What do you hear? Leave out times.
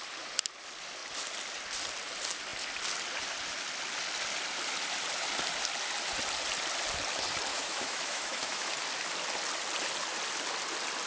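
Shallow forest creek running over rocks.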